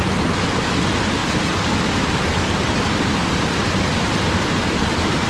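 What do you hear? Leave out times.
Small waterfalls of a rocky forest stream.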